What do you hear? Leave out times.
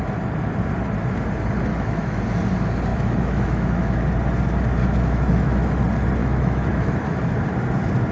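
Steady road noise of a car driving on a highway, heard from inside the cabin: a low rumble of tyres and engine.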